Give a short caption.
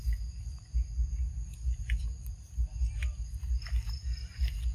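Insects, crickets or cicadas, calling in a steady high-pitched chorus over a constant low rumble on the microphone, with a few faint scattered clicks.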